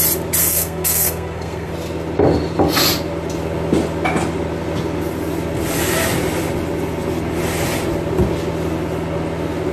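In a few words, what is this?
spray can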